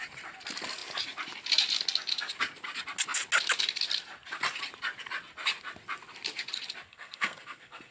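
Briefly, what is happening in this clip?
Terrier-type dogs panting hard while scrabbling their claws against a tree trunk, with repeated short scraping and scratching clicks.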